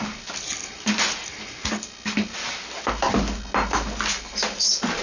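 Metal spoon scooping mashed potato and dropping it into a springform pan: a scatter of faint, soft taps and scrapes.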